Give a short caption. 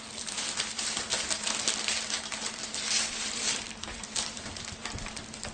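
Paper burger wrapper being unfolded and crinkled by hand, a dense run of crackling rustles.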